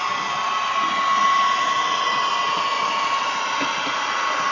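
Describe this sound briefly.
H0-scale model trains running on the layout: a steady whir of the locomotive motors and wheels on the track, with a constant high whine.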